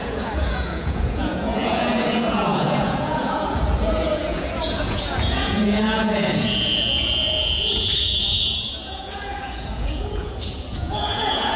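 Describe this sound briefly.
Voices of players and coaches talking and calling out in a large echoing gymnasium, with basketball bounces on the hardwood floor.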